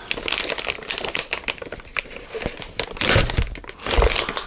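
Thin plastic bag crinkling and rustling as it is worked open with a knife that has gone dull, with a louder knock a little over three seconds in.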